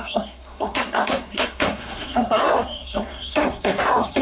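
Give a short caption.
Two broody mother hens clucking over and over in quick, short calls, the calls a hen uses to summon her chicks.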